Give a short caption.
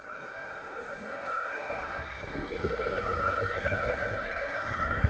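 SYL-08 V3 electric mountainboard's motors whining while riding, the whine falling in pitch as the board slows to a stop.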